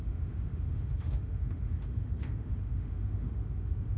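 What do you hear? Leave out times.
Steady low rumble of a container ship under way, heard inside the bridge, with a steady hum and a few faint clicks.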